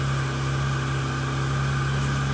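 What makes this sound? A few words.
car engine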